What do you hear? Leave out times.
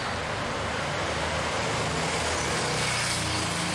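City street traffic noise: a steady mix of road vehicles passing.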